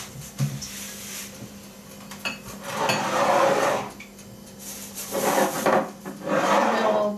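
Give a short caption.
Dishes and kitchenware clattering and knocking in several short bursts as things are rummaged through and moved about, over a faint steady hum.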